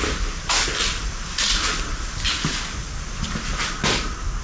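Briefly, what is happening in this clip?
Scattered knocks and scuffs of someone moving through a cluttered basement: a handful of sharp knocks at uneven gaps.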